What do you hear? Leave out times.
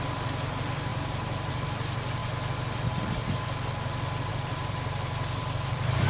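Subaru Impreza WRX STi's turbocharged flat-four boxer engine idling.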